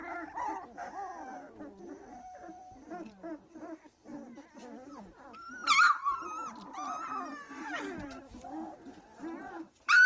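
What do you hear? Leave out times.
A litter of three-week-old Dalmatian puppies making many overlapping short whines and squeaks, with a few louder yelps.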